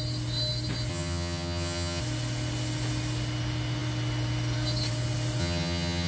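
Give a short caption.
CNC router cutting plywood: the spindle runs steadily and the bit cuts through the wood under a brush dust shoe with dust extraction. A strong, steady low hum runs under it, with brief rises in hiss.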